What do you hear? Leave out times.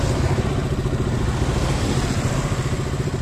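Motorcycle engine running at a steady cruise with road and wind noise.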